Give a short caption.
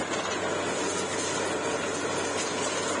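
Truck-mounted borewell drilling rig running steadily while drilling, a loud unbroken engine drone as muddy water and cuttings are flushed up out of the bore.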